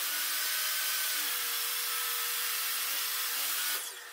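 DeWalt DWE7491RS 10-inch table saw running and ripping a strip of poplar, a steady whine whose pitch dips slightly about one and a half seconds in. It cuts off abruptly about four seconds in.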